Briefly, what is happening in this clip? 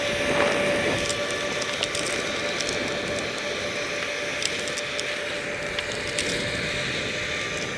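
Skis sliding over packed snow on a downhill run, with wind rushing over the camera's microphone: a steady rushing noise with a few faint clicks.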